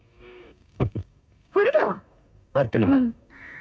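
Bullocks lowing: three short moos about a second apart.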